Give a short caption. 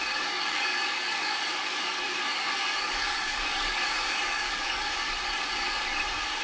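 Standing steam locomotive hissing steam steadily.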